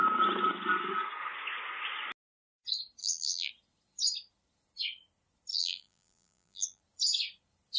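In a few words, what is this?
dog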